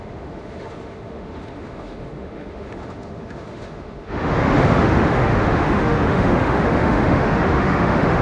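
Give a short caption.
Shallow river water running over a stony bed.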